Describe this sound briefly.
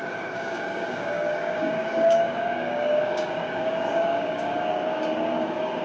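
Onboard running sound of an E233-series electric train recorded in a motor car.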